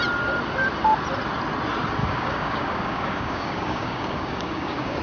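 Steady rushing background noise of an airport apron around a parked airliner being serviced. A few short, steady beeps at different pitches sound in the first second or so.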